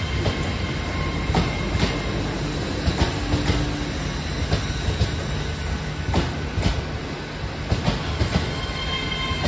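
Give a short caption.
LNER Azuma passenger train rolling slowly past along the platform: a steady low rumble from its bogies, with wheels clicking over rail joints and a few brief faint high-pitched squeals.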